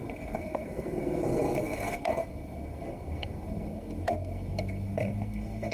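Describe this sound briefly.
Skateboard wheels rolling on concrete, swelling as the board comes closer.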